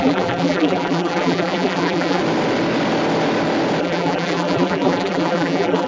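The Wright R-1820 Cyclone nine-cylinder radial engines of a Boeing B-17 bomber running up on the ground in a loud, steady drone, as each engine is taken through its power and magneto check.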